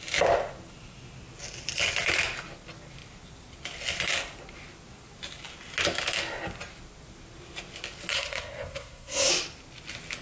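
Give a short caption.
Kitchen work: a string of separate knocks and clatters.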